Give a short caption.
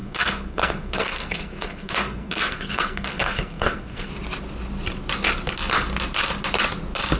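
A deck of oracle cards being shuffled by hand, overhand.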